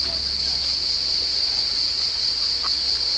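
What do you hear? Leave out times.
Cicadas in the riverside trees droning steadily at a high pitch.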